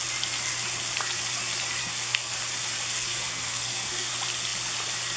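Steady hiss and patter of a pond fountain's water spray falling onto the water surface, with a low steady hum beneath and a few faint high chirps; it cuts off abruptly just before the end.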